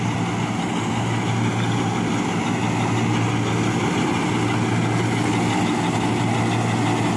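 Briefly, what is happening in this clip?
Turbocharged Mahindra Arjun Novo 605 tractor engine running steadily under load as it drives a straw reaper through the PTO. The heavy diesel drone is mixed with the reaper's threshing and the rush of chopped straw blown through its chute.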